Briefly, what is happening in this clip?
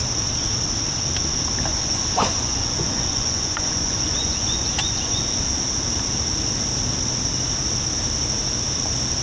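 Steady high-pitched insect chorus droning without a break.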